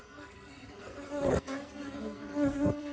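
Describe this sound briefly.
Honey bees from a swarm in a wall buzzing steadily around the microphone.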